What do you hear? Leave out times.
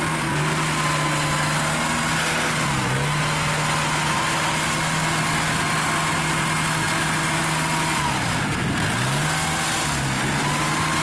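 Small diesel engine of a tracked rice-hauling machine running under load as it crawls through deep paddy mud.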